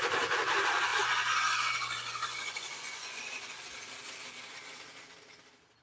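Wheeled log splitter rattling and scraping as it is dragged over pavement: a loud, fast metallic rattle that fades steadily over about five seconds.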